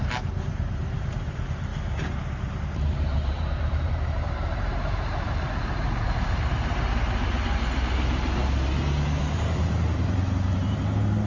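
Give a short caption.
Diesel engines of articulated lorries pulling away and driving past, one engine note rising as it accelerates.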